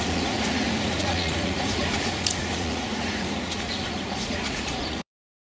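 Outdoor ambience: a steady low rumble and hiss with faint distant voices, stopping abruptly about five seconds in.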